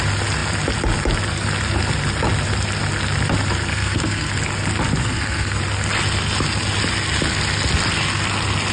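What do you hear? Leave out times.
Beef with diced carrots and tomato sizzling steadily in a frying pan, with a spoon knocking sharply against the pan now and then as it is stirred.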